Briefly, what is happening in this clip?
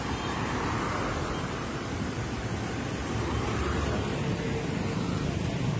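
Road traffic: a steady rumble of cars and motorcycles, swelling and fading as single vehicles pass.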